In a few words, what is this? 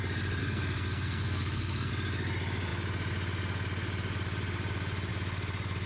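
small engine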